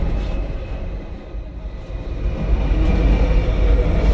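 Athens metro train running, heard from inside the carriage: a low rumble that grows louder about halfway through, with a faint steady whine above it. Near the end the first tone of the on-board announcement chime sounds.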